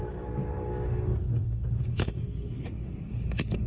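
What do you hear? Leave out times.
Passenger train running with a steady low rumble, heard from inside the car.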